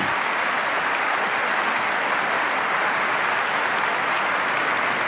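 Large seated assembly applauding, a dense steady clapping that holds at one level throughout.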